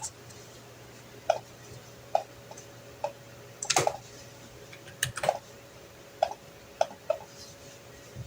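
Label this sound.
computer mouse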